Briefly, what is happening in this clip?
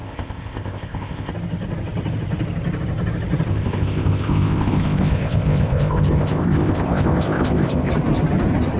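Steam-hauled passenger train passing close by.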